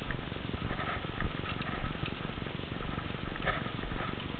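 Footsteps and rustling on dry ground littered with pine needles and twigs, over a steady low rumble on the microphone, with a few faint clicks scattered through.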